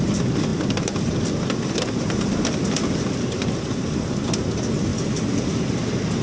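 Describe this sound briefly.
Heavy thunderstorm rain pouring steadily.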